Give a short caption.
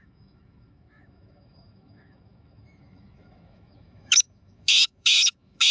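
Caged black francolin calling.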